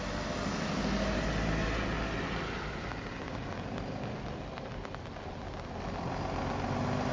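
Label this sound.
truck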